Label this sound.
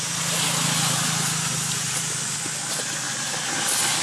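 vehicle engine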